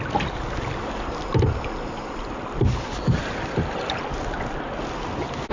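A few sharp knocks and thumps of a landing net, rod and trout being handled in a small boat, the loudest about one and a half seconds in, over a steady hiss of wind and water that grows louder near the end.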